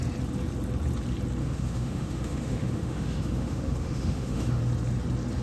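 Beef and red pepper stir-fry cooking in a skillet: a faint, steady sizzle.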